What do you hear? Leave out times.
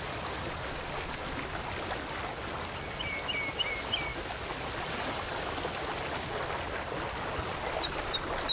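Steady rushing of sea water.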